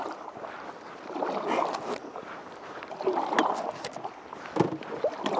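Canoe paddles dipping and pulling through lake water in repeated strokes about every two seconds, with a few sharp knocks of wood or plastic against the boat.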